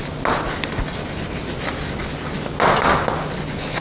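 Chalk writing on a blackboard: a few faint, short taps, one about half a second in and three close together near the end.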